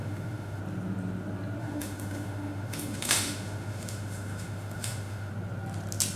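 Fingers tearing and crumbling a flaky paratha in a steel plate: scattered crisp crackles and light taps, the sharpest about three seconds in and a quick cluster near the end, over a faint steady hum.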